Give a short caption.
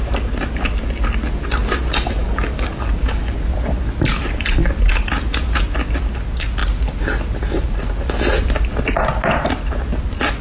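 Close-up eating sounds: a woman chewing and smacking food, with several loud noodle slurps.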